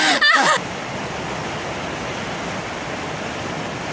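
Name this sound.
waterfall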